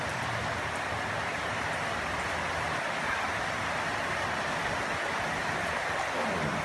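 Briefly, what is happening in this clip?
Steady rain falling.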